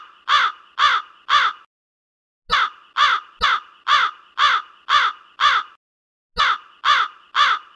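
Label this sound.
crow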